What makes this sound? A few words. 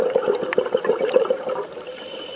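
water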